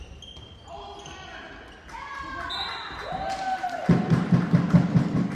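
Court shoes squeaking on the sports-hall floor in short high chirps, some sliding in pitch, echoing in the large hall. Near the end comes a quick run of thuds from running feet and the bouncing handball.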